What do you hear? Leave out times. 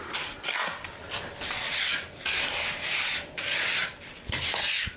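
Repeated scraping and rasping strokes of a mason's trowel and straightedge over fresh render mortar on a wall, as gaps are filled with mortar and the render is screeded flat.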